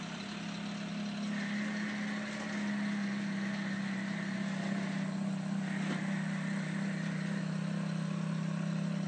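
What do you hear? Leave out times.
A vehicle engine idling steadily.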